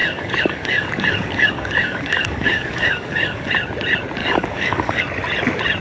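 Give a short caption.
Old spinning reel squeaking with each turn as the lure is reeled in.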